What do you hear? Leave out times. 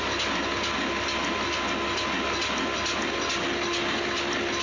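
Fine Mughal 22 HP diesel engine of the Ruston Hornsby type running steadily while driving a cutter machine. It makes a loud, even mechanical clatter with a regular beat of knocks and a steady hum over it.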